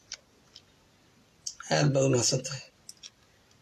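A man's voice speaking one short phrase about two seconds in, with a few faint, short clicks in the pauses before and after it.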